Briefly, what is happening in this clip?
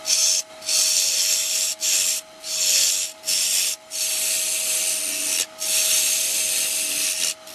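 Wood lathe starting up and running with a steady motor whine, while a turning tool cuts the face of a spinning cherry platter blank.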